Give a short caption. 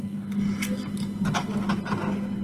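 Metal fork clicking and scraping against chips and a polystyrene takeaway box, a scattered run of light clicks close to the microphone, over a steady low hum.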